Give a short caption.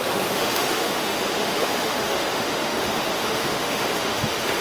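Choppy sea water washing and sloshing around a sea kayak and surf breaking against sea cliffs, with wind buffeting the microphone.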